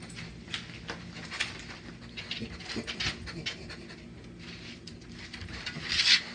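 Beagle sniffing and panting as it searches, with its paws clicking on the floor and scraping against a wooden door; one louder, short breathy burst about six seconds in.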